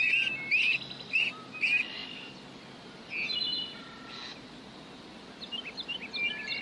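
Northern mockingbird nestlings begging: quickly repeated short chirps that fade out about one and a half seconds in. Faint, scattered bird chirps and whistles follow.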